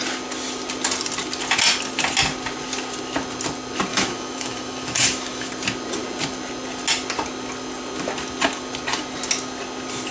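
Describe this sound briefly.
Scattered small clicks and taps of hands handling a cassette deck's circuit board, metal chassis and wiring harness.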